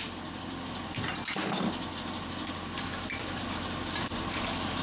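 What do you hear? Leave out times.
Wire cutters snipping wires inside a CRT television and tools clinking on its metal chassis: a dozen or so sharp clicks at irregular intervals.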